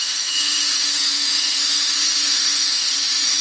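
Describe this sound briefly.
Cordless drill with a 1/8-inch bit drilling into a small metal die, its motor giving a steady high whine.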